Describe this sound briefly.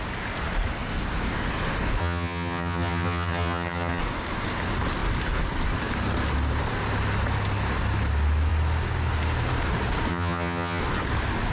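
Mountain bike being ridden along a trail: tyres rolling over dirt, wind rumbling on the microphone, and scattered clicks and rattles from the bike over bumps.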